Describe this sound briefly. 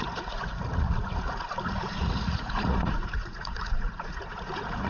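River water flowing and lapping close by, a steady rushing hiss with irregular low rumbles throughout.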